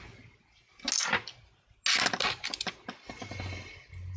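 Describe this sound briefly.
Sharp clicks and taps of a small hand tool and fingers against an opened laptop's internals.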